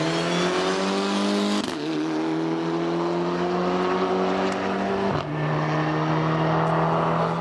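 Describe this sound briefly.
Rally car engines at full throttle.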